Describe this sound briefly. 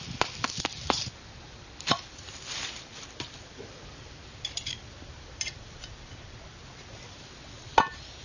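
Wood fire crackling under an iron griddle.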